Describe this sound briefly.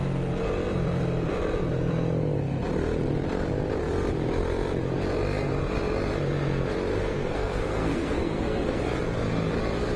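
Motorcycle engine idling at a standstill, blipped on the throttle again and again so that its pitch rises and falls.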